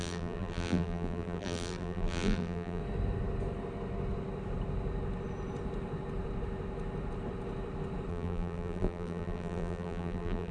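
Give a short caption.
A steady, engine-like low hum with an even tone runs throughout.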